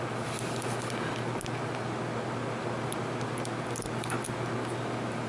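Scattered light clicks and taps of long fingernails and plastic swatch sticks being handled against a nail polish bottle, with a cluster of clicks about four seconds in, over a steady hiss.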